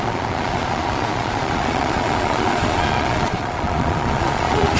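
Fire trucks' engines running steadily under an even hiss, with a faint steady tone and a single sharp click near the end.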